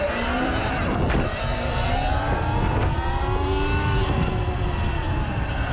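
Sur Ron X electric dirt bike's motor and drive whining while riding, its pitch rising and falling as the bike speeds up and slows, over a steady rumble of wind on the microphone.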